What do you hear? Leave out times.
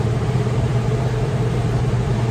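Steady low hum with an even hiss over it, from a running kitchen appliance, unchanging throughout with no distinct knocks or clinks.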